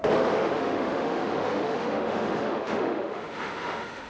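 A rapid volley of squib charges and glass poppers going off, with tempered display-case glass shattering. It starts abruptly with a sharp bang and keeps up as a dense, continuous crackle for about three and a half seconds, easing off near the end.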